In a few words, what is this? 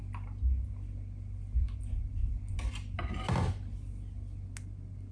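ladle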